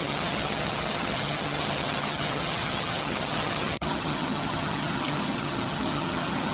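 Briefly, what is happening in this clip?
Loud, steady rushing of a fast mountain river's white water.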